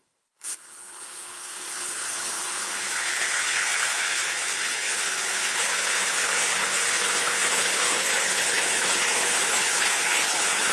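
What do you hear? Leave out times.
A Makita jigsaw cuts steadily through an MDF board while a dust extractor draws the dust away through a hose clipped to the saw's extraction bracket.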